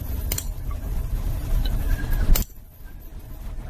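Two computer mouse clicks about two seconds apart, over a low rumble that drops away at the second, louder click.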